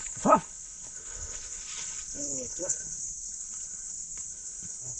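Goats bleating: one short, loud bleat about half a second in and a fainter, lower one about two and a half seconds in, over a steady high-pitched drone of insects.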